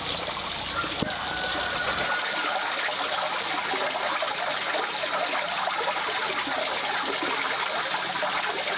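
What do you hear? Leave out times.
Water pouring steadily from a bamboo pipe into a plastic basin, a continuous splashing trickle.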